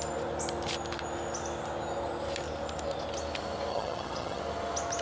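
Outdoor morning ambience: small birds chirping now and then in short high notes over a steady low hum, with two sharp clicks about a half and two seconds in.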